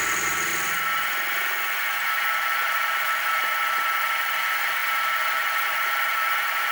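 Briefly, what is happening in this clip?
Sieg SX2P mini-mill spindle running with a steady whine while an end mill takes a light facing cut, about a quarter of a millimetre deep, across a mild steel block.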